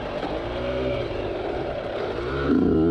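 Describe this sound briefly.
Small off-road racing engine heard from on board, running at a moderate pitch.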